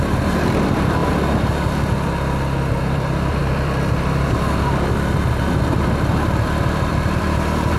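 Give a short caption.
Motorcycle engine running steadily while riding along a road, with wind and road noise on the mounted camera's microphone.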